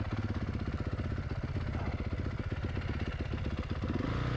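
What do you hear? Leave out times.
Dirt bike engines revving up and down while riding off-road trails, the pitch rising and falling repeatedly as the throttle opens and closes and the gears change.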